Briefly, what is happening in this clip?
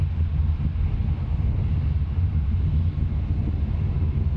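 Steady low rumble of the Falcon 9 first stage's nine Merlin engines in full burn, heard from the ground far below.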